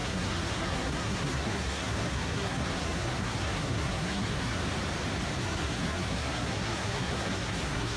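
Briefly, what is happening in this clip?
Athirappilly Falls in full, heavy flow: a steady, even rush of falling and churning water with no breaks.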